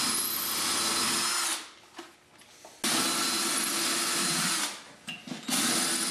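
Cordless drill boring pilot holes for screws into plywood: the motor runs at a steady whine, stops about one and a half seconds in, then runs twice more for a second or two each, with short pauses between holes.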